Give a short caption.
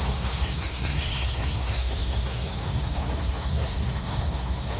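Steady insect chorus, a high pulsing buzz, over a low background rumble.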